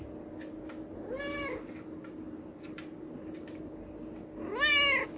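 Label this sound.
cat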